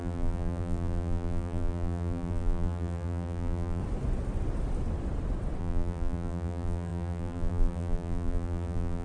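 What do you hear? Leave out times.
Steady rain-and-thunder ambience: an even, deep rumbling rush of noise with faint tiny crackles on top.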